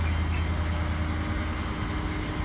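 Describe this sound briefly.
Ford 6.7-litre Power Stroke V8 turbodiesel in a 2016 F-550 bucket truck idling, a steady low drone, with the PTO engaged.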